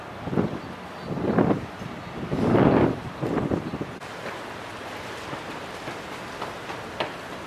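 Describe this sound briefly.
Strong wind gusting on the microphone.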